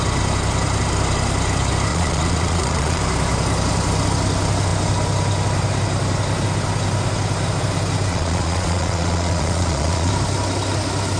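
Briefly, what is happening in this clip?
1998 Mack E7-300 inline-six diesel engine running on a test stand at a steady, unchanging speed, with no revving.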